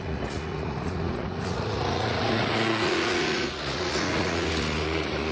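1970 VW Bus's air-cooled flat-four engine driving past with tyre noise, its note building as it approaches and dropping slightly in pitch as it pulls away.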